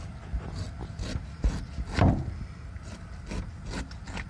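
A large chopper blade shaving the rind off a pineapple: a run of short, sharp cutting strokes, with one much louder knock a little past two seconds in.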